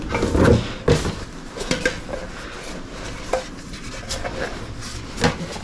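Metal aerosol spray-paint cans handled and set down, clinking and knocking against each other in a few irregular sharp taps. The loudest taps come about a second in and near the end.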